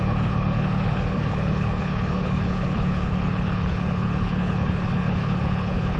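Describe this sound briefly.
Ducati Streetfighter V2's 955 cc L-twin engine running steadily while the motorcycle is ridden, holding nearly constant revs with only slight changes in pitch, over a constant rushing noise.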